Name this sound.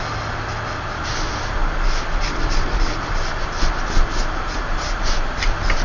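paintbrush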